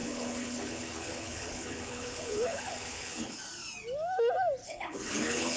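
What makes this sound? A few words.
pressure washer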